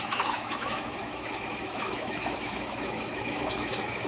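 Water pouring through a funnel into a central AC condensate pump's reservoir, over the steady hum of the pump motor. The pump runs all the time even without water, which the owner puts down to a float that needs cleaning or a pump that needs replacing.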